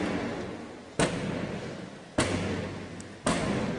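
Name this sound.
thud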